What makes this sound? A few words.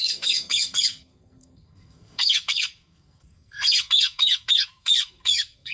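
parakeet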